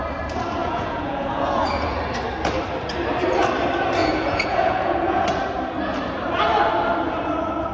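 Badminton doubles rally: a shuttlecock struck back and forth with rackets, sharp hits about once a second, with players' voices.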